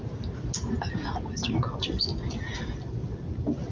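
A quiet pause on a video-call microphone: faint breathy mouth sounds and soft noises, with two small clicks about a second and two seconds in.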